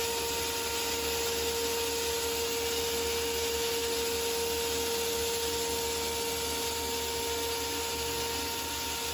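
Belt-driven self-suction grinder mill with cyclone, powered by an electric motor, running steadily: a constant rushing of air with a steady whine over a low hum.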